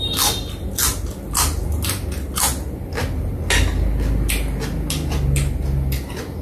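Close-up crunching of a raw winged bean being bitten and chewed: sharp crisp crunches, about two a second.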